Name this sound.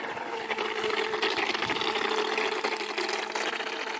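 RC boat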